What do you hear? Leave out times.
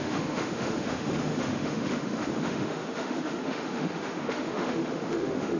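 Passenger train running at speed, wheels clattering over the rail joints, heard close up from an open carriage window.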